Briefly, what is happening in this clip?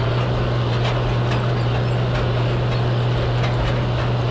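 Farm tractor engine running steadily at a constant speed as the tractor pulls across a tilled field, one even low drone with a rattly, noisy layer over it.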